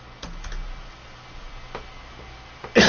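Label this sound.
cough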